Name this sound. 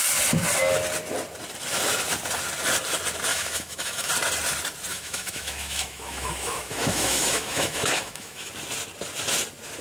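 rag wiping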